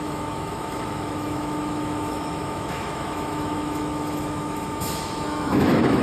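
Fire extinguisher cabinet forming machine running with a steady hum holding a few steady tones as its bending station folds a galvanized steel box. About five seconds in comes a sudden loud rushing burst.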